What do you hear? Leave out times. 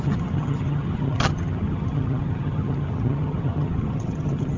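Steady low rumble of road noise inside a moving car's cabin. Light metallic clinks from a chain and beaded necklace being handled.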